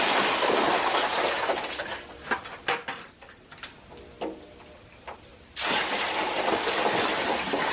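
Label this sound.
pouring water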